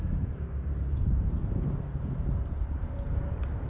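Outdoor ambience: a steady low rumble with a few faint ticks.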